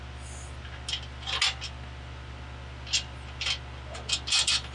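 Small metallic clicks and clinks of nuts and washers being threaded finger-tight onto bolts through a steel bracket, a few scattered taps with the sharpest about one and a half seconds in and a short cluster near the end.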